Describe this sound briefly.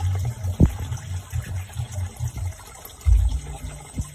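Shallow stream water sloshing and trickling around wading legs and hands groping in the pool, with an irregular low rumble on the microphone and a few sharp knocks.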